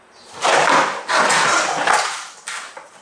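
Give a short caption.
Hard plastic toy dump truck being knocked over, pushed and dragged across a wooden floor: irregular bouts of scraping, rattling and rolling wheels, with sharp plastic knocks.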